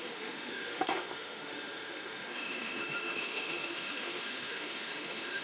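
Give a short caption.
Pewter tankard spinning on a lathe while a hand-held turning tool cuts its inside: a steady scraping hiss over a motor hum.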